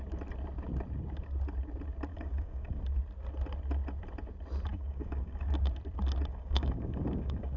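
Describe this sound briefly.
A bicycle ridden over a bumpy grass track, giving off irregular clicks and knocks, over a steady low rumble of wind on the microphone.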